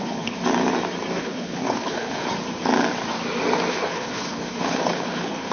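Eight-week-old tabby kitten purring, the sound swelling and easing about once a second.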